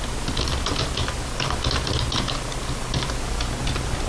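Typing on a computer keyboard: an irregular run of light key clicks in quick clusters, with one sharper click about three seconds in.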